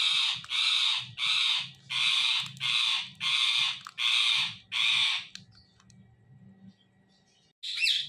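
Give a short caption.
Indian ringneck parakeet screeching.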